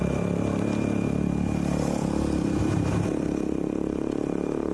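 Motorcycle engine running under way, its note dropping a little about three seconds in.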